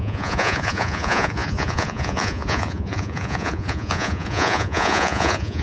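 Paper seed packet crinkling and rustling as bean seeds are shaken out of it, with one sharp click a little over two seconds in and louder rustles near the end.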